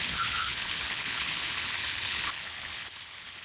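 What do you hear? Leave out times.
Diced Kassler (smoked pork) and carrots sizzling as they fry in an iron pan over a wood-fired hobo stove.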